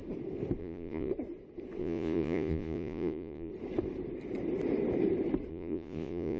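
Whitewater rushing loudly around a kayak, with the splash and knock of paddle strokes cutting through now and then.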